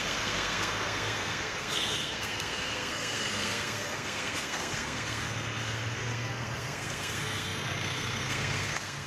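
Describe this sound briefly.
Steady street traffic noise, with a low rumble and a few short high-pitched tones.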